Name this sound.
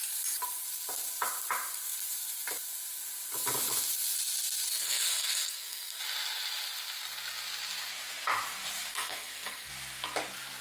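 knife chopping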